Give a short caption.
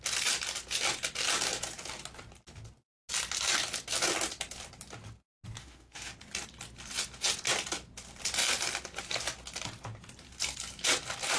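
Plastic-foil wrappers of 2022 Optic football hobby card packs being torn open and crinkled by hand, again and again.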